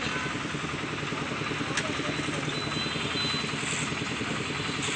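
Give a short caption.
Steady engine running without a break, its level unchanged throughout.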